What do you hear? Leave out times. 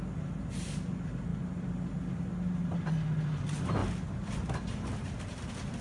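Train ride behind a Ruston 165DS diesel shunter: the locomotive's engine runs with a steady low rumble and wheels clicking over the rails.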